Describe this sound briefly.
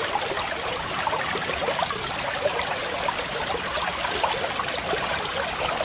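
Running water of a stream, a steady even rush with fine trickling.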